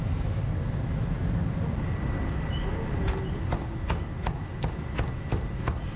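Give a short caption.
A cleaver chopping meat on a chopping block.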